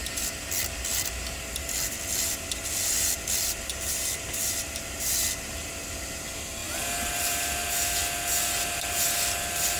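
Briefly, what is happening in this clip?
Wood lathe running with a steady whine.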